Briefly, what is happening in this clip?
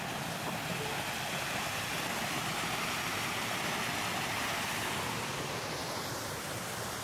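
Steady rushing outdoor noise, even and hiss-like.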